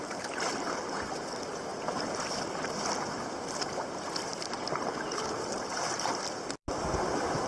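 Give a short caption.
Sea water splashing and rushing against a sea kayak's hull as it is paddled through choppy sea.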